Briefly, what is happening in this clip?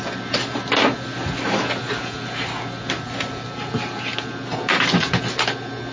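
Light clicks and knocks from hands connecting an audio cable at the back of a karaoke amplifier.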